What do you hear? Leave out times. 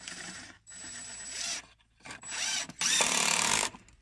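DeWalt cordless impact driver running in several bursts as it drives a screw hook into a wooden board.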